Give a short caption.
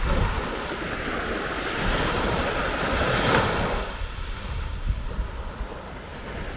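Small, calm sea waves breaking on a sandy beach and washing back.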